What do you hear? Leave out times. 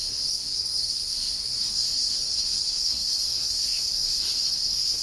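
Steady, high-pitched trilling of a chorus of insects, with faint scattered bird calls.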